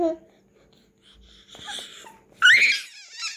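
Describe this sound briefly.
A baby's voice: three short low coos, a breathy rush.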